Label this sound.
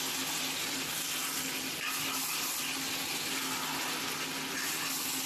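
frying food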